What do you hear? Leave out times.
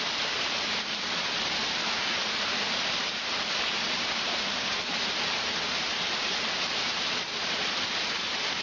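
Heavy rain falling steadily into shallow standing floodwater over a concrete driveway, an even splashing hiss.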